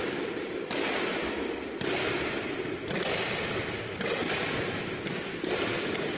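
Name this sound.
jumping stilts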